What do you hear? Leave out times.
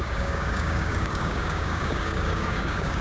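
Open-sided safari jeep driving over a rough dirt track, heard from inside: steady engine and road noise with a strong low rumble.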